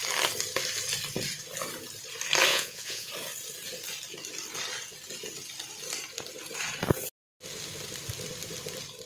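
Minced mutton frying in a wok as a spatula stirs it, with a steady sizzle and the scrape and click of the spatula against the pan. The sound cuts out for a moment about seven seconds in.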